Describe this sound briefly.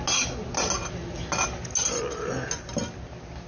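A metal spoon clinking and scraping against a stainless steel bowl in short, irregular strikes while rice is scooped from the tilted bowl. A steady low hum runs underneath.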